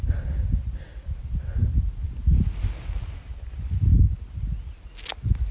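Strong wind buffeting the phone's microphone in uneven gusts, a low rumble that swells and drops, with a single sharp click near the end.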